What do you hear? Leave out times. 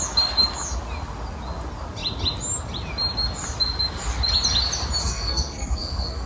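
Small songbirds chirping in short, high, quick phrases, over a steady background rush.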